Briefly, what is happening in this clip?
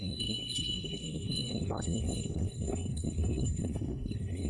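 Small bells on working bullocks' neck straps jingling steadily as the pair walks, pulling a seed drill, over a low rumbling noise that swells and dips.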